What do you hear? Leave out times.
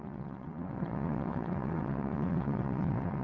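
Steady road and wind noise inside a moving car's cabin.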